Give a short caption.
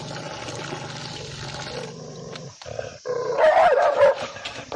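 A chained dog growling steadily.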